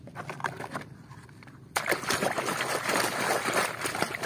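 Water splashing and sloshing as a muddy plastic toy is washed by hand: a few light splashes at first, then suddenly loud, continuous splashing from about one and a half seconds in.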